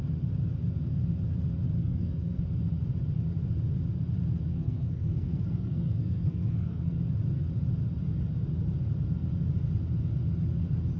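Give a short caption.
Jet airliner's engines at takeoff thrust with rushing air, heard inside the cabin as a loud, steady low rumble through liftoff and the initial climb, with a few faint steady whines above it.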